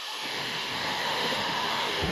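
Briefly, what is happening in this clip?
A freight train hauled by a Class 66 diesel locomotive passes through, its wagons rumbling and clattering over the rails.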